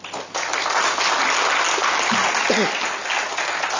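Audience applauding, many people clapping together, starting about half a second in and carrying on steadily. One short voice cuts through about halfway.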